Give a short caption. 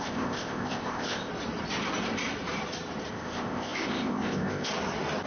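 Workshop machinery running steadily under irregular metallic clanks and knocks of steel bar stock being shifted on a pile.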